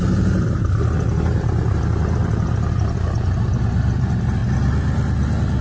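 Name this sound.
truck engine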